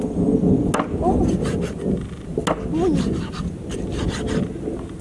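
A cleaver cutting a skinned snake on a wooden chopping board: two sharp knocks about a second and two and a half seconds in, with scraping and rubbing of flesh and skin on the wood between them.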